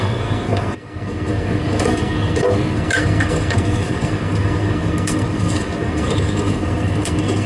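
Dried red chillies being snapped apart by hand, giving a few sharp crackles and clicks, the loudest about two and a half seconds in, over a steady low background hum.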